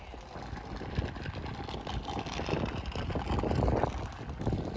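Low, steady engine rumble of harbour traffic under the open-air waterfront ambience.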